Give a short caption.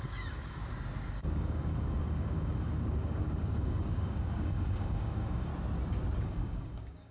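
A car driving.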